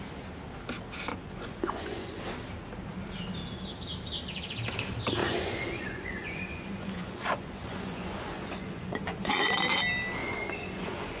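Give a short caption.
Hard resin pieces and aluminium tubes clinking and knocking as they are handled and set down.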